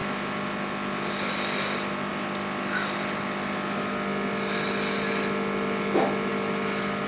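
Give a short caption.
Low steady electrical hum from running aquarium equipment.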